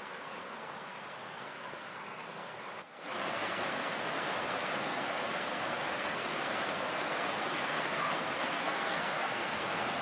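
Swollen floodwater rushing and churning in a steady roar. It is moderate at first, much louder and fuller from about three seconds in, and drops back to the quieter rush near the end.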